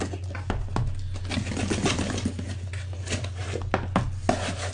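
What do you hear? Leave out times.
Shrink-wrapped cardboard trading-card boxes being slid out of a cardboard shipping case and set down on a desk: a run of irregular knocks, taps and short scrapes. A steady low hum runs underneath.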